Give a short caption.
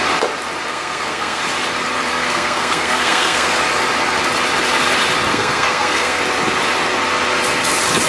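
Concrete mixer truck's engine running steadily.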